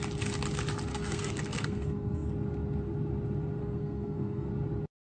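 Puff pastry's paper wrapping crinkling and crackling as the sheet is unrolled, for about two seconds, over the steady hum of the air fryer preheating. The sound cuts off suddenly near the end.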